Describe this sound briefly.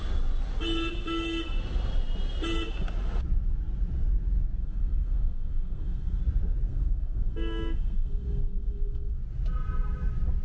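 Car horns honking in traffic: several short blasts from more than one horn, over a steady low rumble of engines and road noise.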